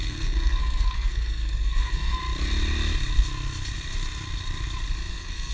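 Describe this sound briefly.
Honda CRF110 pit bike's small single-cylinder four-stroke engine running as the bike rides a dirt trail, the revs rising and falling, under a steady low rumble.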